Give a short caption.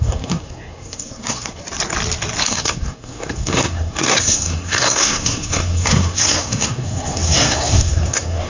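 Fern roots and fibrous palm-trunk matter being pulled and torn out by hand, in irregular bursts of ripping and rustling leaves.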